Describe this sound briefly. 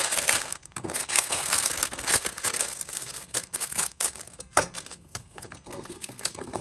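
A plastic packaging bag crinkling and tearing as it is opened by hand and the spout kit is pulled out.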